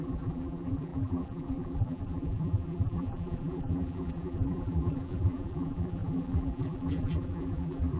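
Diesel locomotive engine running steadily, heard from inside the cab as a low drone with a steady hum, while the train rolls slowly. Two faint clicks come near the end.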